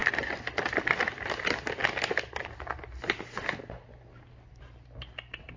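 Crinkling and clicking around a plastic treat-puzzle feeder as treats are topped up and kittens paw at it, busy for about four seconds, then fainter scattered clicks and taps.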